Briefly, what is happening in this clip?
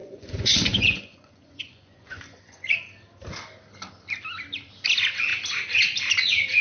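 Pet budgerigars chirping and chattering, with two longer stretches of dense chatter between scattered single chirps. A few sharp knocks are mixed in.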